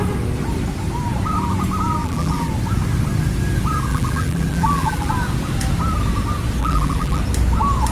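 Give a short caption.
Zebra dove (perkutut) cooing: runs of quick, rolling coo notes repeated in several phrases with short gaps between.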